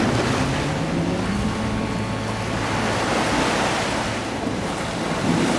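Small ocean waves washing up a sandy beach and against a stone seawall, with wind on the microphone. A low hum that rises slowly in pitch fades out in the first half.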